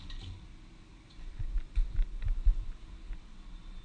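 A run of dull low thumps with faint clicks, about two a second, starting about one and a half seconds in: a person's footsteps and body movement on a tiled floor, picked up by a head-worn microphone.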